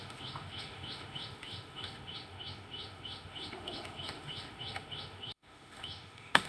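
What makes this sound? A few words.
bird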